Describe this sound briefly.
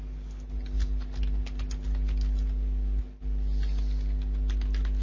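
Typing on a computer keyboard: a run of quick key clicks over a steady low electrical hum.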